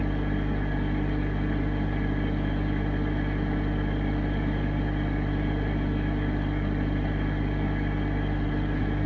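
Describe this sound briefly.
Steady low hum and rumble of an aquarium filter running, with a constant drone that does not change.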